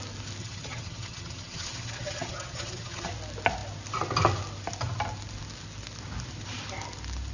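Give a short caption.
Rice sizzling in a nonstick frying pan as a wooden spatula stirs and scrapes through it, with scattered light knocks of the spatula against the pan.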